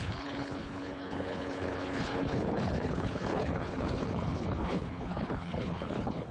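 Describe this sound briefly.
Piston engine and propeller of a light tow plane passing overhead while towing a glider.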